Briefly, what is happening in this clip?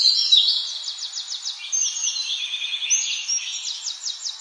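Forest songbirds singing.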